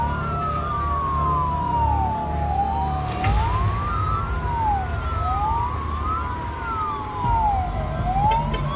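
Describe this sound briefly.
Fire engine sirens wailing: two sirens overlap, each sweeping up and down in pitch, over a low rumble.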